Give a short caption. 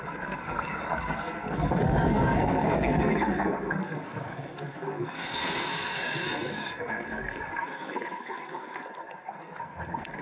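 Scuba diver's regulator breathing heard underwater.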